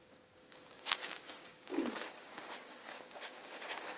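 Handling noise as a pet agama lizard is grabbed and lifted off a person's head: a few sharp clicks and soft rustling, with a brief low falling sound about two seconds in.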